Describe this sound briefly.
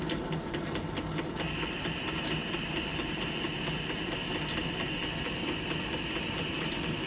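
Wade 8A manual lathe running under power feed with the half nut engaged, the carriage driving a threading tool along.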